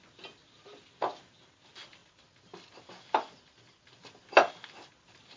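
Hands kneading and pressing soft dough in a glass bowl: irregular squishes and knocks, with three louder thumps about one, three and four and a half seconds in, as the glass bowl knocks against the stone countertop.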